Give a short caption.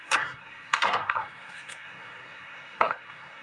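Kitchen knife chopping pechay (bok choy) leaves on a wooden cutting board: about a dozen irregular knocks of the blade on the board.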